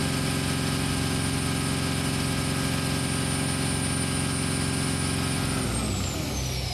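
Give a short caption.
2005 Cummins ISB 5.9 inline-six turbo-diesel running at raised revs with a high whine.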